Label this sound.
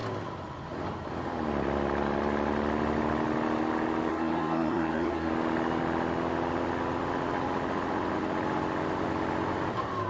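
engine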